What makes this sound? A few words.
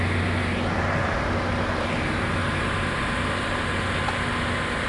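car traffic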